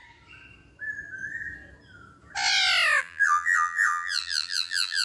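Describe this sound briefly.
Caged black-throated laughingthrush singing loud whistled phrases in bursts with short pauses: sweeping rising and falling whistles and fast runs of repeated notes. Between the phrases there are quieter low rustling patches.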